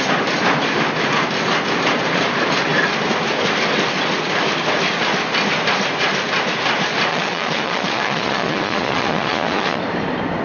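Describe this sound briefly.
Loaded steel-carrying freight wagons rolling past, their wheels clicking steadily over the rail joints.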